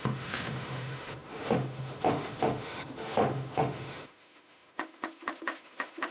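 Kitchen knife cutting peeled zucchini on a plastic cutting board: a few separate slicing strokes, then, after a break about four and a half seconds in, a quick even run of chopping taps as the zucchini is diced.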